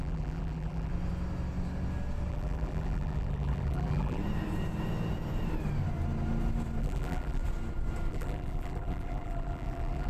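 VDL SB200 bus engine and driveline under way, heard from inside the saloon: a steady low drone with a whine that rises about three and a half seconds in as the bus picks up speed, then holds steady.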